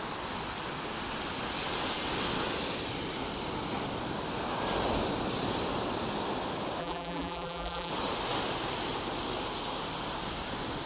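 Ocean surf washing steadily on a beach, swelling a couple of times, with wind rumbling on the microphone.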